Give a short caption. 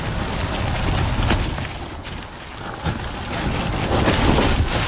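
Wind buffeting the microphone over the rustle of an electric dirt bike's tyres rolling through wet fallen leaves.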